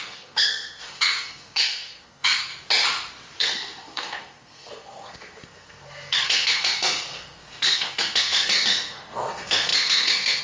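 A series of sharp slaps and taps on a hard floor, such as a hand patting the floor during rough play with a puppy: single slaps about every half second at first, then quick flurries of taps from about five and a half seconds in.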